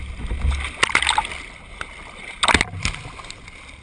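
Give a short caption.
Boat and water noise heard through a GoPro's underwater housing: a steady low rumble with sharp knocks and splashes at irregular intervals.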